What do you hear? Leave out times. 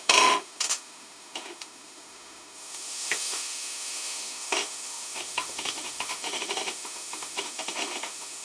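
Wooden spoon stirring and scraping chopped onion around a nonstick frying pan in a rapid patter, with the onion sizzling in hot oil as it softens.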